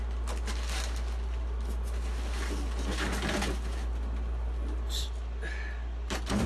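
Handling of a polystyrene foam shipping box and a plastic bag: rustling, a couple of short squeaks, then one loud thump near the end as the box is knocked. A steady low hum runs underneath.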